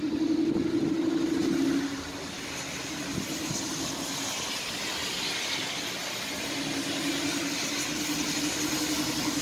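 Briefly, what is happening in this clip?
Thunderstorm: rain hissing steadily, with thunder rumbling on and off.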